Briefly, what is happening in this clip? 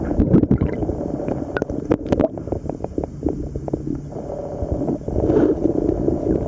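Water moving heard underwater, a muffled low rumbling and gurgling.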